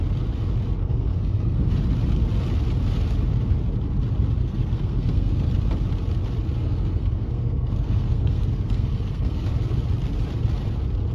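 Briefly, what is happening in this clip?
Steady low rumble of a car on the road, with a hiss of rain on the car that swells and fades now and then.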